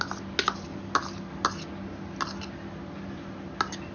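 Metal spoon tapping and scraping as chopped tomato is knocked off a small dish into a stainless steel mixing bowl: a series of short sharp clicks, irregular and sometimes two in quick succession, over a steady low hum.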